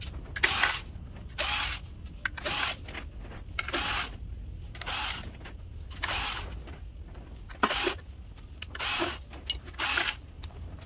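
Cordless drill-driver with a 10 mm socket running the bolts out of the BMW N62 V8's coolant cross-pipe cover. It runs in short bursts about once a second, with small metallic clicks between them.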